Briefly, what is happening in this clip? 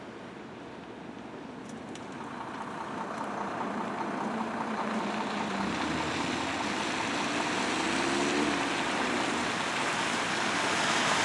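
Road traffic: cars and SUVs passing close by one after another on a wet street, tyre hiss swelling with each pass, with engine notes rising and falling now and then.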